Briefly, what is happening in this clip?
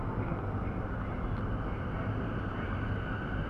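E233-series electric commuter train pulling away from the platform.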